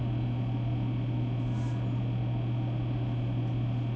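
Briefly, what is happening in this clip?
Steady low electrical hum over faint hiss.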